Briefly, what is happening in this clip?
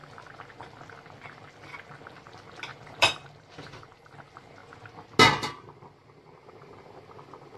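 A pot of couscous broth with vegetables and chickpeas boiling, bubbling and popping steadily.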